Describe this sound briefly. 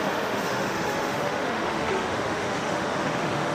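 Distant jet engine noise from a Delta Airbus A321neo on its takeoff roll: a steady, even rush with no distinct tones.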